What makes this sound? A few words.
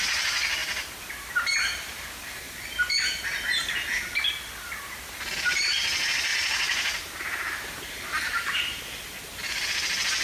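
panda chewing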